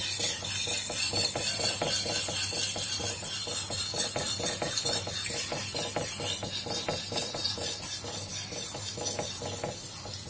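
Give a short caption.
Knife blade of a Shirogami #1 steel gyuto scraping back and forth on a wet whetstone, a steady run of sharpening strokes with no break.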